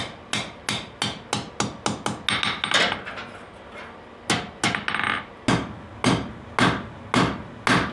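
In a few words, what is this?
hammer on anvil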